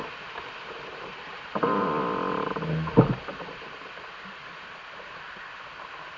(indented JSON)
{
  "title": "Bracknell Art Centre - Creaking Tree",
  "date": "2009-02-21 00:44:00",
  "latitude": "51.39",
  "longitude": "-0.75",
  "altitude": "79",
  "timezone": "GMT+1"
}